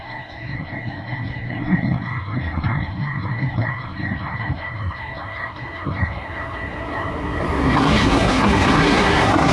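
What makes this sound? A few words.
level crossing bell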